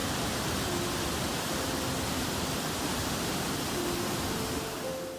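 Nugget Falls, a large waterfall, heard up close at its base: a loud, steady rush of falling and churning water.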